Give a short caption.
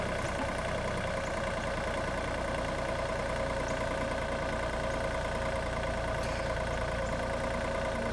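Mini-excavator's diesel engine running steadily as the machine works its boom and bucket in loose soil.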